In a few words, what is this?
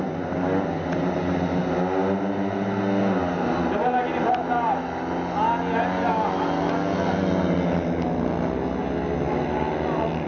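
speedway motorcycle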